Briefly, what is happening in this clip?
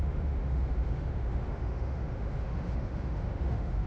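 Steady low rumble and hiss of outdoor urban background noise, with no distinct events.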